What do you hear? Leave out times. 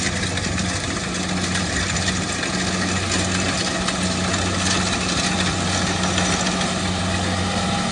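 Kubota DC70 rice combine harvester working: its diesel engine runs steadily with a low hum, under the broad noise of the cutting and threshing machinery.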